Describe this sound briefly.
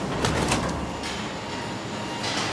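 Seydelmann AMR 2500 mixer-grinder running, its steel paddle shafts turning through minced meat in the trough. A steady machine rumble carries high metallic squealing tones.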